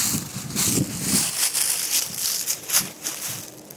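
Dry fallen leaves rustling and crunching underfoot in irregular bursts, with a sharp click about three seconds in.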